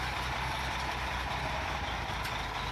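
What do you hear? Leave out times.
Diesel engine of a mobile-home toter truck running steadily under load as it moves the house section.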